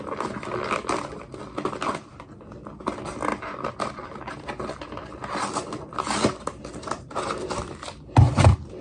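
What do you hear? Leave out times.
Paperboard dessert sleeves being torn open and pulled off plastic cups, with paper crinkling, rustling and scraping in irregular spurts. A few dull thumps stand out as the loudest sounds.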